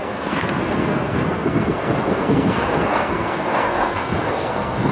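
Jet engine noise from a Boeing 737-800's CFM56-7B turbofans on final approach: a steady, even rush.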